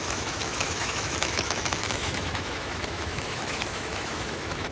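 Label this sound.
rain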